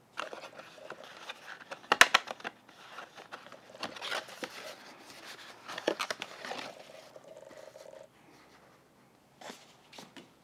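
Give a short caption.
Paper and packaging handling: a folded paper instruction booklet and box materials rustling and crinkling.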